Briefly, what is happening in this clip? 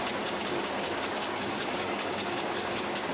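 Automatic chewing gum making machinery running: a steady, dense mechanical clatter of rapid ticks over a steady motor hum.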